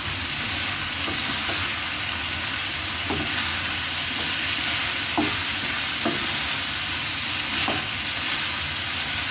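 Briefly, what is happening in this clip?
Cubed turnip and potato sizzling in a frying pan, the sizzle coming up at once as the lid is lifted off. They are stirred with a wooden spatula that knocks against the pan a few times.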